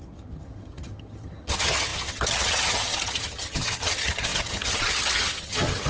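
Foil trading-card pack wrappers crinkling as a hand grabs and crumples them. The crackle starts about one and a half seconds in and lasts about four seconds.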